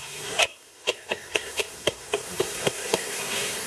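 A woman's stifled giggle: after a brief held breath, a quick run of short breathy laugh bursts, about four a second.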